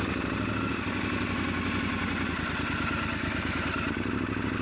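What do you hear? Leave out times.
Triumph Scrambler 1200 XC's 1200 cc parallel-twin engine running while being ridden, its pitch rising and falling as the throttle is opened and closed.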